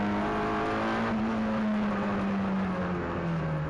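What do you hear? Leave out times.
Peugeot 106 race car's four-cylinder engine revving hard, loud inside the cabin. Its pitch climbs and drops again and again as the car accelerates, shifts and lifts off between sections of the course.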